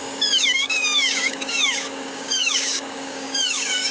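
Dremel rotary tool with a cutting wheel cutting access squares into the hatch's inner panel. Its high whine drops in pitch about four times as the wheel bites, recovering in between.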